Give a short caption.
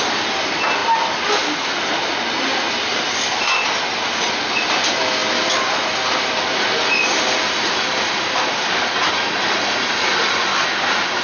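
Freight train's covered hopper and tank cars rolling past: a steady rumble and rattle of steel wheels on rail, with a few sharp clanks and a faint wheel squeal.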